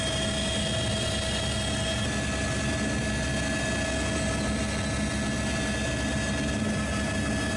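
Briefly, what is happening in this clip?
Helicopter turbine engine and rotor running steadily in flight: a constant low rumble with several steady whining tones above it.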